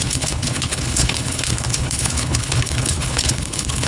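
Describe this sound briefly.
Wood fire crackling softly in a fireplace: a steady stream of small, irregular pops and snaps.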